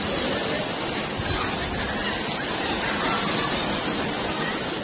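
Rain falling steadily onto a swimming pool's water surface, an even hiss.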